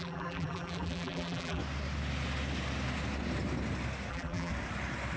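A tractor-trailer truck driving past: a low diesel engine drone with tyre and road noise that swells to its loudest about two to three seconds in as the truck goes by, then eases off.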